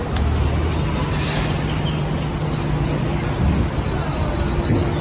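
Street ambience of a busy market with a steady low hum, as from an engine or machine running nearby, and a single sharp knock about five seconds in.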